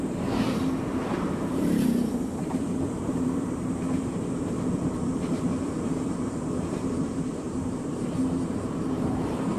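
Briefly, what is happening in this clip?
Steady running noise of a JR West 221 series electric train moving alongside a car, a constant drone with a low hum and a few sharp clacks of wheels over rail joints.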